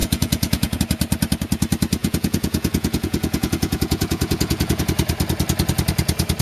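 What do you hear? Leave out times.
Single-cylinder engine of an MZ 660 Baghira running through a custom gatling-gun-style silencer.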